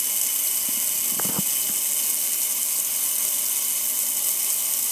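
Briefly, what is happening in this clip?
Water spraying onto a metal propane gas grill and splashing off it, a loud steady hiss.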